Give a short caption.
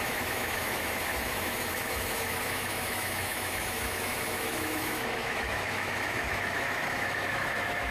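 Band sawmill running steadily.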